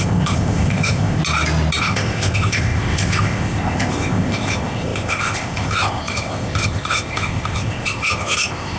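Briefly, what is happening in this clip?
Metal spoon clinking and scraping against a dish while someone eats, many short irregular clicks throughout.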